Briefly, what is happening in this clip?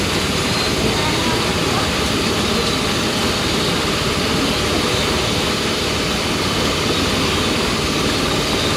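Steady rushing and bubbling of the swimming pool's underwater jets churning the water surface.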